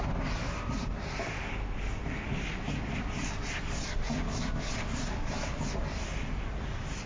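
Felt whiteboard eraser rubbing across a whiteboard in quick back-and-forth strokes, about two swishes a second, wiping off marker writing.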